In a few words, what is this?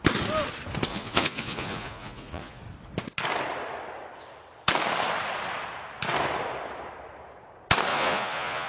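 shotgun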